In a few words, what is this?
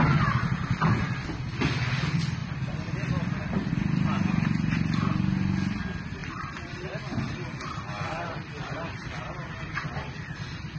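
engine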